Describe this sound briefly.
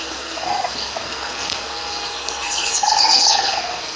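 High-pitched animal chirps and squeaks scattered throughout.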